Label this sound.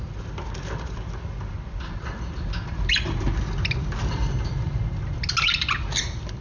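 budgerigar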